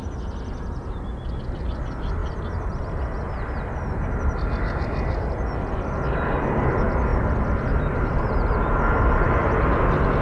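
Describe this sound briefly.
Boeing 787 jet engines on approach with the landing gear down, growing louder as the airliner comes in overhead.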